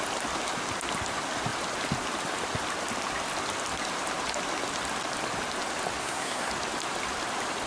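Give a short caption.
Rain falling on the water of a fish pond: a steady hiss of drops, with a few louder single drops standing out.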